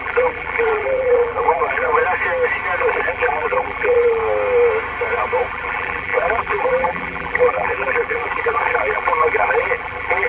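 A distant station's voice received on a President Lincoln II+ CB radio in lower sideband, coming through the speaker thin and cut off above about 3 kHz, over steady background hiss.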